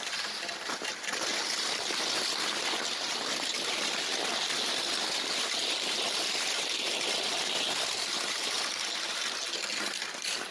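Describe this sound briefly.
Cross-country skis hissing and scraping as they glide over snow, with irregular sharp clicks through it from skis and pole tips striking the snow.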